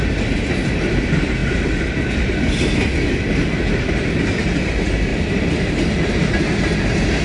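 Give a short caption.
Freight cars rolling past at close range: steel wheels rumbling and clacking over the rail joints, with the cars rattling. Loud and steady throughout, with no locomotive engine heard.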